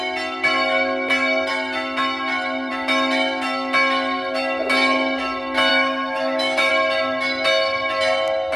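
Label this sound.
church bell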